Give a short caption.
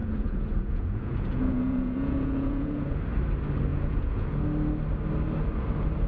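Seat Cordoba Cupra's 2.0 16V four-cylinder engine (ABF), heard from inside the car, driven hard around a race track over tyre and wind noise. The engine note steps down at gear changes.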